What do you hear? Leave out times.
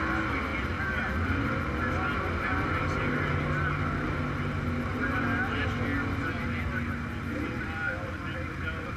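Indistinct background voices over a low rumble.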